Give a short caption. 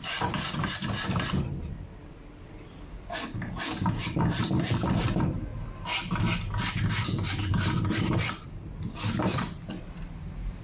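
Abrasive rubbing on scorched wood: rapid back-and-forth scraping strokes by hand over the burnt surfaces, in bursts with short pauses.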